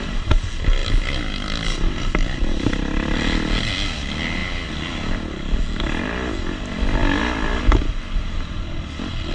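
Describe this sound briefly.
250 SX two-stroke dirt bike engine revving up and down again and again as it is ridden hard, with a few sharp knocks and some clatter.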